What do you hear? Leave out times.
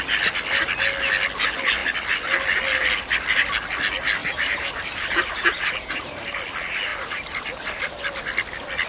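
Mallards and their ducklings calling: a continuous chatter of quick high peeps, with quacks here and there.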